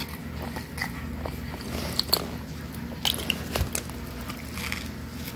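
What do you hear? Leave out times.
A person biting and chewing bread with chicken salad: irregular wet mouth clicks and soft crunches over a steady low hum.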